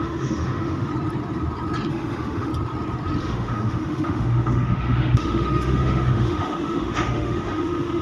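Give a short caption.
Steady mechanical drone of ship engines, a constant hum over a low rumble.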